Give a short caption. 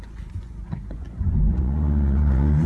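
2015 Ford Mustang EcoBoost's turbocharged 2.3-litre four-cylinder engine, heard from inside the cabin, making a full-throttle 0-60 mph run.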